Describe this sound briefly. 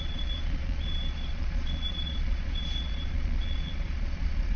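Heavy diesel dump truck running with a steady low drone, heard from inside a car.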